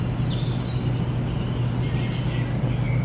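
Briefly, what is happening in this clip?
Steady low hum and noise of room air filters and cat-fountain water pumps running, with a few faint high chirps over it.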